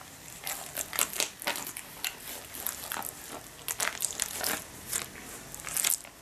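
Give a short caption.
Thin clear plastic dessert tub crinkling and clicking as it is handled and tilted, with a metal spoon scraping through the cream inside it. The sharp crackles come irregularly throughout.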